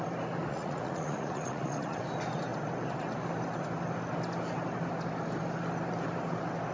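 A steady low mechanical hum over an even background hiss. Faint thin high-pitched tones come and go about half a second in and again near the end.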